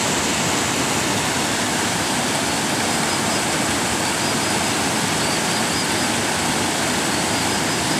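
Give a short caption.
River water pouring over a low concrete weir and churning into whitewater below it: a loud, steady rush.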